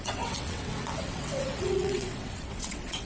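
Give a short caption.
A metal spoon clinking and scraping against a plastic cup while bread soaked in coffee is eaten, heard as scattered short clicks with mouth sounds of eating.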